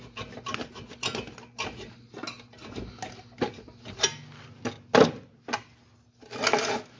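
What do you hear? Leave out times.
Metal engine parts clicking, rattling and scraping as the cylinder head is worked off an air-cooled VW flat-four.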